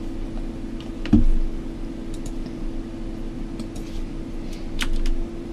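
Scattered computer keyboard and mouse clicks while text is being edited, over a steady low hum. A soft thump about one and a half seconds in is the loudest sound.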